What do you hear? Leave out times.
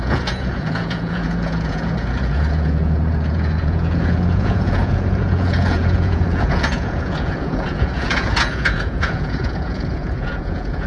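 Truck engine running under load off-road, its pitch stepping up and down as it drives, over the rush of wind and tyres on sand, with a few scattered sharp clanks.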